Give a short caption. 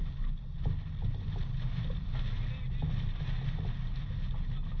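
Wind buffeting the camera's microphone in a steady, heavy rumble, over the rush and hiss of water streaming past the hull of a heeled sailboat.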